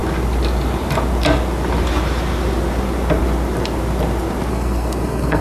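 Scattered small metal clicks and taps as a small screw and hex key are worked into a 3D printer hotend's heater block. The loudest click comes about one and a half seconds in, and a steady low hum runs underneath.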